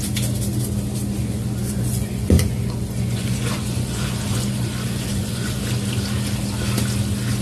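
Garlic salt shaken from a shaker into a pot of pasta: faint shaking over a steady low hum, with one sharp knock about two seconds in.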